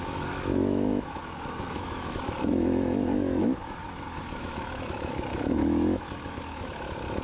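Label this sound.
dirt bike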